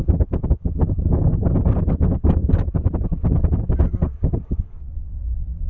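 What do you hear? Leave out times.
A car driving along a road, recorded from inside.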